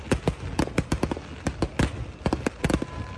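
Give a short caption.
Aerial firework shells bursting in rapid barrages of bangs and crackles.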